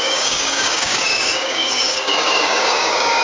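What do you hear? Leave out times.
A 14-inch Diablo metal-cutting saw blade cutting through steel.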